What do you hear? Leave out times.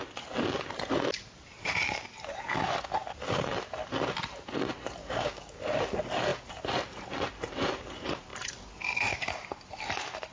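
Hard ice chewed in the mouth close to the microphone.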